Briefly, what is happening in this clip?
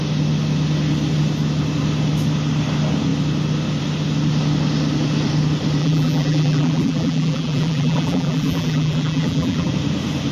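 Steady running noise inside a passenger train carriage moving at speed: a constant low hum over an even rushing rumble.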